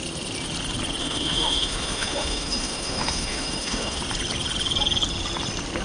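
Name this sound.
insects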